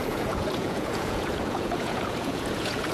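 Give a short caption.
Seawater lapping and sloshing against concrete breakwater blocks, a steady wash with small gurgles and crackles that swells slightly a few times.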